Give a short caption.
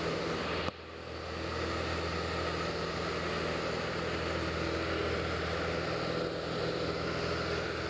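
A light propeller airplane's engine and propeller droning steadily, heard from inside the cabin.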